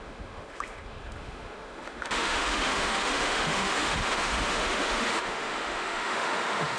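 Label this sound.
river water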